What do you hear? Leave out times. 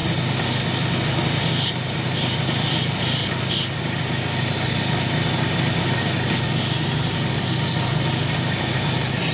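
Small wood lathe running with a steady hum as a hand chisel scrapes patterns into a spinning wooden cigarette holder, in short scratchy bursts.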